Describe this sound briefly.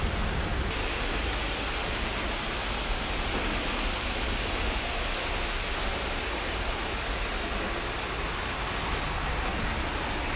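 Model trains running on the layout's track: a steady rumbling hiss of wheels and motors.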